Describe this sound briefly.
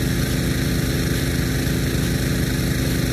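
Engine running steadily with a fast regular low beat.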